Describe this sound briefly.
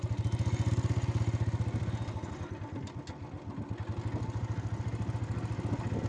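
Motorcycle engine running as the bike is ridden.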